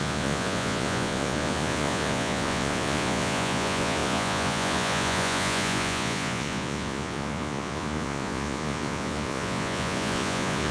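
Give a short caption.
Ocean surf breaking and washing up a sandy beach.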